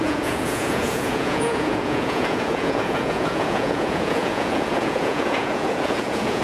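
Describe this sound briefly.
Freight cars of a long mixed freight train (tank cars, boxcars and covered hoppers) rolling past at track speed: a steady rumble of steel wheels on rail with frequent clicks over the rail joints and now and then a brief high wheel squeal.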